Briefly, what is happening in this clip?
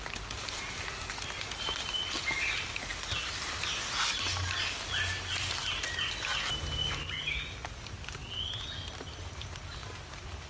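Birds chirping in short calls, faint.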